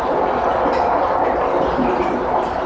Morasko, Polarna road - concrete trench
water flow recorded at an outlet of a big pipe. it's the first time i saw water coming out ot it. thought it was remains of an inactive grid. (sony d50)